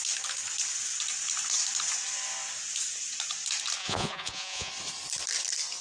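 Foil wrapping and paper crinkling and crackling, with scattered sharp clicks and snaps, as a Kinder Joy egg's plastic toy capsule is unwrapped and opened by hand. A dull bump sounds near four seconds in.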